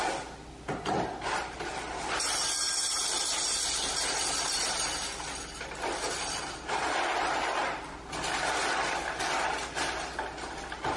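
Rustling and rattling as a cereal box filled with dry dog kibble is handled and tipped into a bowl, with a crinkly stretch about two and a half seconds in and more rattling of the hard pellets a few seconds later.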